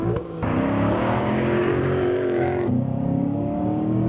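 Paxton-supercharged 2012 Ford Mustang GT's V8 pulling at full throttle, heard from the cabin, its pitch climbing steadily. About three seconds in the pitch drops suddenly at an upshift, then climbs again.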